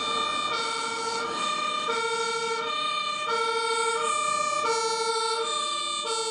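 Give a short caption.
German two-tone fire engine sirens (Martinshorn) of a passing fire brigade convoy, switching back and forth between two notes about a fourth apart, over the diesel engines of the trucks and road traffic.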